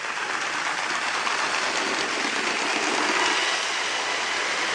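Custom LEGO 9V TGV model train running on LEGO 9V track: its small electric motor whirring and wheels rolling on the metal rails, growing louder as it approaches, loudest about three seconds in.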